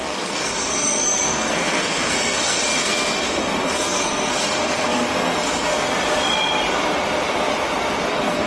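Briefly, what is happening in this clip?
DB class 103 electric locomotive and its train rolling slowly over the station approach points, a steady rumble growing louder as it comes closer. Its wheels squeal on the curves in high, drawn-out tones that come and go.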